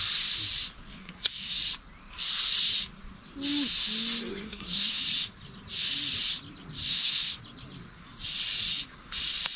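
Rhythmic rasping strokes, about one a second, each a short hiss.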